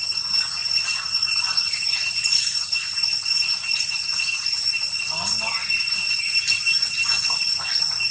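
A steady high-pitched whine with a couple of higher overtones, unchanging throughout, over faint background sound.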